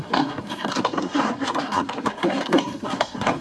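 A horse walking on a paved road, its hooves clip-clopping in a dense, irregular clatter of sharp clicks.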